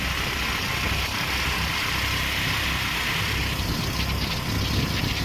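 Motorcycles running along a road, heard from the back of a moving bike: a steady rush of engine and road noise with a low rumble.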